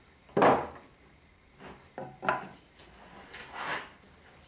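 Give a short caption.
Planed chestnut boards being handled and set down on a wooden workbench: several sharp wooden knocks, with a few short scraping slides of board over bench.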